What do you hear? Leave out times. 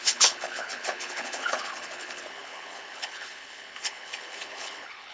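Paintbrush bristles brushing paint onto a wooden nightstand in a series of quick, faint strokes.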